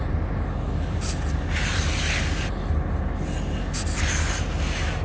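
Cat 323F excavator's diesel engine idling steadily, a low even drone, with two short hissing scrapes about two and four seconds in.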